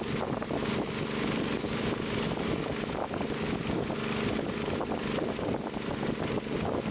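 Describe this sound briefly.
Long-tail river boat's engine running steadily at cruising speed, a constant droning tone, with wind rushing over the microphone and water hissing past the hull.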